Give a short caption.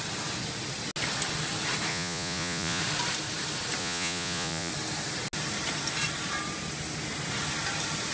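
Gas burner flames on a tubular-glass vial-forming machine hissing steadily over a low machine hum.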